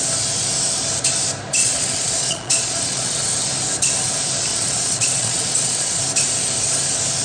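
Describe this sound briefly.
DeVilbiss SRi Pro Lite spray gun hissing as leather paint is sprayed in repeated passes, the hiss cutting out briefly each time the trigger is let off.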